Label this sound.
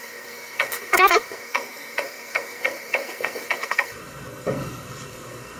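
ticking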